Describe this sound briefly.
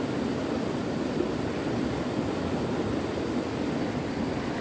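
Stream water flowing and splashing steadily.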